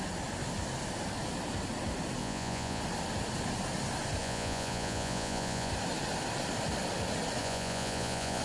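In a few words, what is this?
waterfall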